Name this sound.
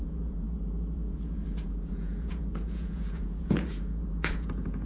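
metal clinks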